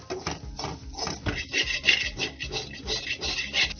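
Metal spatula scraping and stirring grated coconut dry-roasting in a steel kadai: a rapid, uneven run of scrapes against the pan, busiest in the middle.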